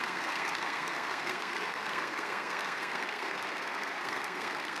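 Large seated audience applauding steadily, a dense even clapping from hundreds of hands.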